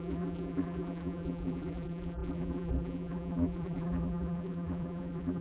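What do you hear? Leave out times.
A steady low rumble of a running engine.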